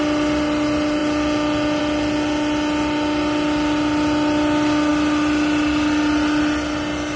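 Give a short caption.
The hydraulic pump motor of a vertical clothes baler hums steadily.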